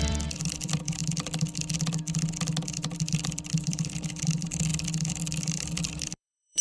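Rapid, irregular clicking and clatter of plastic toy bricks over a steady low hum, cutting off suddenly about six seconds in. A single bright bell ding rings near the end.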